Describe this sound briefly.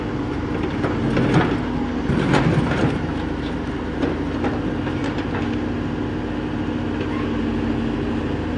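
Caterpillar 422F backhoe loader's diesel engine running steadily while its backhoe bucket digs into concrete rubble.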